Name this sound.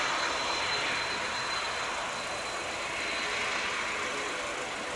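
jet engine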